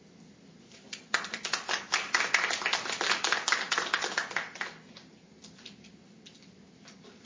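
A small audience clapping for about three and a half seconds, starting about a second in and stopping fairly abruptly.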